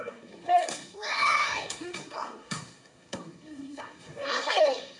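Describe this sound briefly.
Children talking and calling out while playing, with a few sharp clicks between their voices.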